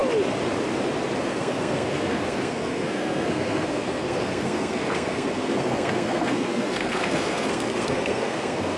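Steady rush of river water flowing over rock shelves and shallow riffles, with a few faint small splashes partway through as a trout is let go into the water.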